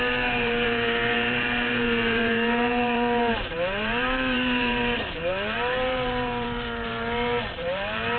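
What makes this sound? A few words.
snowmobile engine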